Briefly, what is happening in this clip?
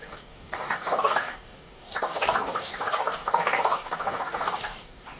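Handmade mini Whopper Plopper topwater lure drawn through water in short pulls, its spinning tail churning and gurgling with a rapid rattling plop on each pull, several times over.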